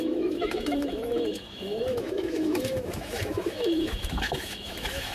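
Pigeons cooing: a string of low calls that rise and fall.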